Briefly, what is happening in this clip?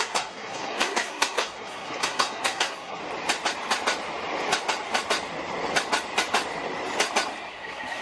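Twin ALCO WDG3A diesel locomotives, with 16-cylinder ALCO 251 engines, pass with a heavy low engine rumble while hauling a passenger train up a gradient. The coaches follow with rapid clickety-clack of wheels over rail joints.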